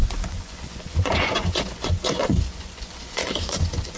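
Scattered plastic clicks and knocks as a small ELM327 Bluetooth adapter is worked into the OBD-II diagnostic port under the dashboard of a BMW E90, mixed with handling noise. The clicks come in a cluster in the middle, with two sharp ones later.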